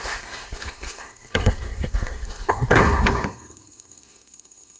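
Applause dying away, then a series of thumps and knocks, the loudest about three seconds in. After that the sound drops abruptly to near silence.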